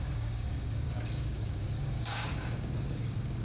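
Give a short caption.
Steady low drone of an idling engine.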